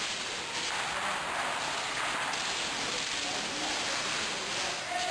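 Airsoft rifles firing in rapid repeated bursts, a dense crackling clatter coming in runs of about half a second to a second.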